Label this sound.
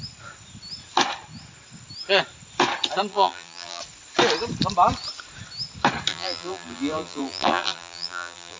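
hammering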